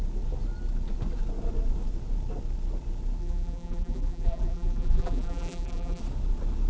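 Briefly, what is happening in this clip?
Off-road vehicle heard from inside the cabin, driving slowly over a rough dirt track: a steady low engine drone and rumble, with scattered knocks and rattles as it goes over bumps.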